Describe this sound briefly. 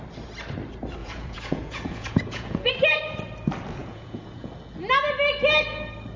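A cantering horse's hoofbeats thudding on the sand footing of a large indoor arena, under a voice that comes and goes several times.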